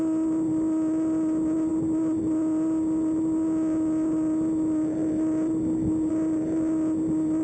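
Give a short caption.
Two-stroke glow engine and propeller of a .40-size RC trainer airplane running steadily in flight, heard from a camera mounted under the plane, with wind rushing over the microphone.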